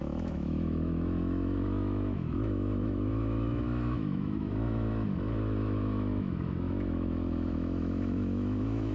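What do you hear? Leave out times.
Dirt bike engine revving and easing off over and over, its pitch rising and falling with the throttle and gear changes.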